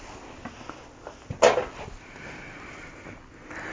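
Office chair seat being raised on its gas-lift cylinder: a few faint clicks from the height lever and mechanism, then one short, louder knock about one and a half seconds in, followed by a faint rustle.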